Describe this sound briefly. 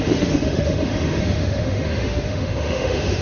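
Norfolk Southern double-stack intermodal freight cars rolling steadily past, with a continuous low rumble of wheels on rail and clatter over the joints.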